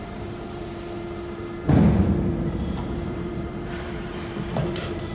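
C-channel roll forming machine running with a steady hum, then a single loud bang about one and a half seconds in as its hydraulic die strikes and cuts the profile. A few light metal clinks follow near the end as the cut piece is pulled from the die.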